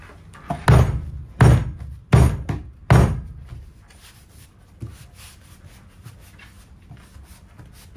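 A fist pounding four times in quick succession on a sheet of furniture linoleum to press it onto spray-glued plywood, each blow a dull thump, followed by faint taps and rubbing of the hands over the sheet.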